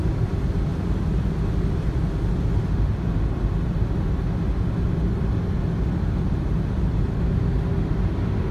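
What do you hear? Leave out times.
Steady low rumble of a car heard from inside its cabin, unchanging throughout.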